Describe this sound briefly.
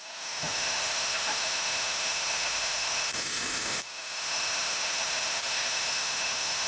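MIG welder crackling in short, irregular bursts as it tacks and welds 16-gauge exhaust header tubing.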